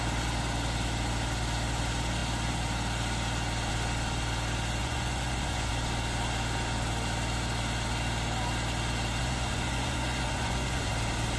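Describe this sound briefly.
Tractor diesel engine running at a steady speed, with no revving or change in pitch.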